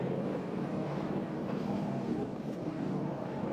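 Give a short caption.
Go-kart's small petrol engine running at speed over a full stretch of the lap.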